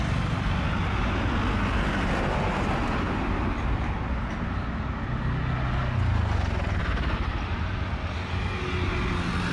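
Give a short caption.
Road traffic passing close by, cars and three-wheeler auto rickshaws.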